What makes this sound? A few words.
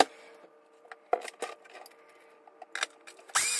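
blender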